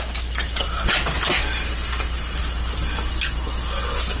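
Eating and drinking sounds: sips from a plastic cup, then a few short, wet mouth clicks as food is eaten by hand, the loudest about a second and one and a half seconds in, over a steady low hum.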